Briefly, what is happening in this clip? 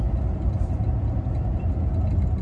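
Semi truck's diesel engine and tyre noise heard from inside the cab, a steady low drone while cruising on a snow-covered highway.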